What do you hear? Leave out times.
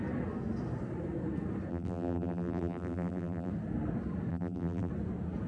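Town street ambience heard while walking: a steady low rumble with voices of people nearby.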